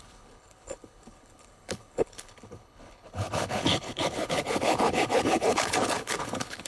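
Silky Bigboy pruning saw cutting into a rotten tree stump, starting about three and a half seconds in with fast, rasping back-and-forth strokes through the soft, decayed wood.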